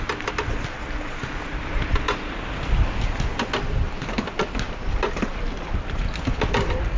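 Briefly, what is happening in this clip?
A hand-pulled rickshaw rolling along the street, with irregular knocks and rattles from the cart and running footsteps, over a steady rumble of wind on the microphone.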